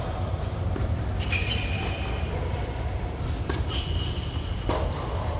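Tennis balls struck by rackets on an indoor hard court: a serve hit about three and a half seconds in and returned about a second later, with short high squeaks of court shoes. A steady low rumble lies underneath.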